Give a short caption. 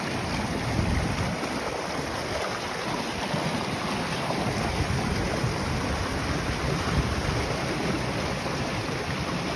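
Mountain creek rushing over rocks and small cascades: a steady, full whitewater rush.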